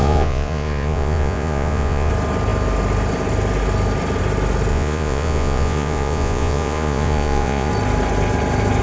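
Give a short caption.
Case IH Puma 225 tractor's engine running steadily as it tows a roller compacting loose quarry stone on a new farm track.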